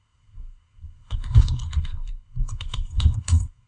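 Computer keyboard typing in two quick runs of keystrokes, with a faint low hum underneath.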